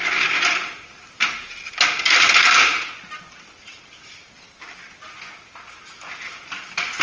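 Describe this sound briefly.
Plastic clunks, scraping and sliding from an Olivetti d-Copia 35 copier as its side door is opened and its top paper cassette is pulled out, in several separate bursts with lighter clicks between.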